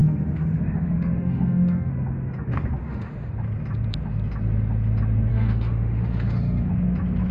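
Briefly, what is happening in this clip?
Scania coach's diesel engine running under way, heard from the driver's cab.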